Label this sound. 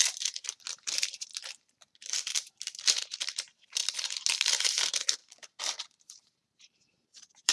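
booster pack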